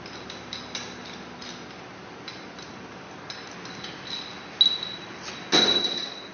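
Small metallic clicks and clinks as the four loosened steel bolts on an Ashok Leyland truck's crown wheel and pinion carrier are spun out by hand, then two sharp metal clanks that ring briefly, about four and a half and five and a half seconds in, the second the louder.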